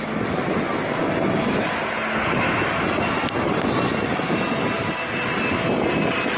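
Boeing 787-8 airliner on final approach with landing gear down, its jet engines making a steady rushing noise with a faint high-pitched whine.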